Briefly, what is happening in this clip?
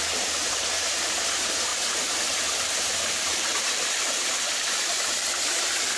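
Waterfall.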